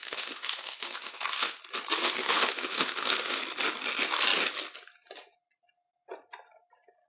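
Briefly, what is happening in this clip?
Plastic packaging being torn open and crinkled.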